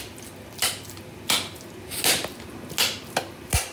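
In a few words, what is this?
meat patty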